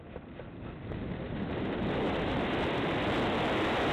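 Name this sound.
wind noise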